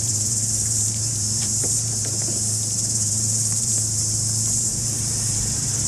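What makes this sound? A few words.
cicada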